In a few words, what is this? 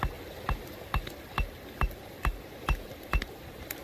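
stream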